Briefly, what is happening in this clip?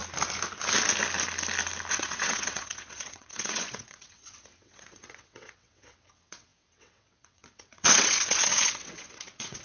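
Crisp packet being crinkled and rustled in a long spell.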